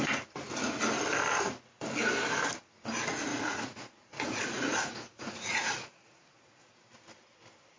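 A steel spoon stirring thick curry gravy in a pan, scraping and clattering against the pan in repeated strokes about once a second; it stops about five and a half seconds in.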